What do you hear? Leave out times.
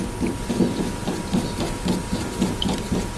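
Hand screwdriver turning a screw into the cooker's metal side panel to secure the ceramic hob top.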